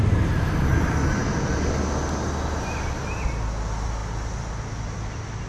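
A fire engine driving past on the road: its engine rumble and road noise are loudest at first, then fade as it moves away.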